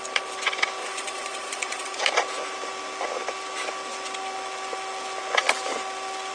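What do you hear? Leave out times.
A few sharp clicks over a steady faint electrical-sounding hum.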